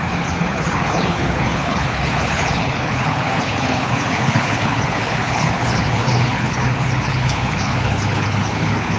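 Steady outdoor background noise: a continuous low hum under an even hiss, with no distinct events.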